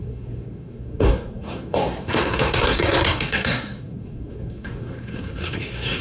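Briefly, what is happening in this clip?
Paper being handled and unfolded.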